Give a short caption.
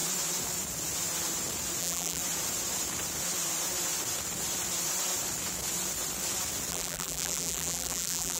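A drone's motors and propellers running steadily in flight, recorded from on board: a loud, even hum with a high whine and wind noise on the microphone.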